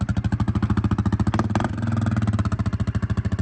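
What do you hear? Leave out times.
ATV engine running steadily.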